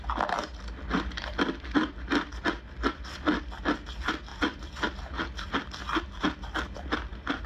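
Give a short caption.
Hard clear ice being bitten and chewed.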